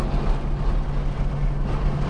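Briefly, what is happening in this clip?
Car driving at a steady cruise, heard from inside the cabin: a steady low engine drone over broad road and tyre noise.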